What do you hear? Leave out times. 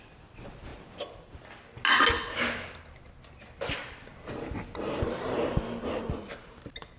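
Metal clinks and knocks as a wrench works the clamp bolts on a tool and cutter grinder's grinding head while the head is rotated to a new angle.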